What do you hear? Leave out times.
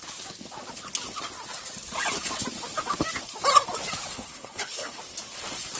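A flock of chickens clucking, with many short, overlapping calls. A couple of sharp clicks stand out.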